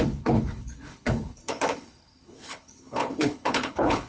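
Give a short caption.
Irregular knocks, thuds and scrapes of objects being handled, some loud.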